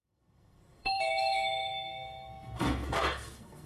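Doorbell chime, a two-tone ding-dong, higher note then lower, struck about a second in and ringing on as it fades. It is cut off by two short noisy sounds as the door is opened.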